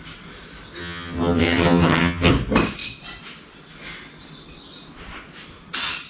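Clattering knocks and rattles from the engine hoist and its lifting chain being handled, loudest between about one and two and a half seconds in, then one sharp clank near the end. Faint high chirps sound in the background.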